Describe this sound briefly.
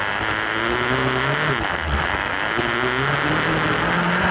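Kawasaki ZX-12R 1199 cc inline-four motorcycle engine in a kartcross buggy, heard on board while it is driven hard on dirt, its revs rising and falling again and again.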